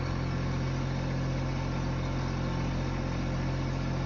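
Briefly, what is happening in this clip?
Riding mower's engine running steadily at an even speed while the mower drives along.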